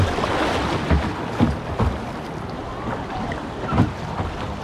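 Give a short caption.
Water splashing around a small boat on a river, with wind noise on the microphone.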